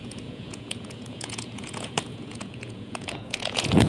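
Plastic snack-bar wrapper crinkling and crackling as small hands pull it open, the crackles coming thicker near the end. A dull thump about four seconds in is the loudest sound.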